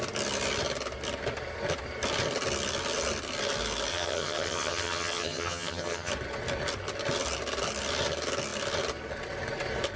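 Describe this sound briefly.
Electric hand mixer running steadily, its beaters whipping mashed potatoes in a stainless steel pot and scraping and rattling against the metal sides.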